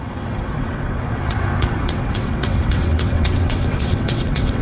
Barber hair brushing.